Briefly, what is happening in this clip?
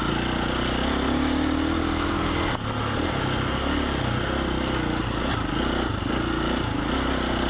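KTM dual-sport dirt bike engine running while ridden on a trail, its note rising and falling several times with throttle and gear changes.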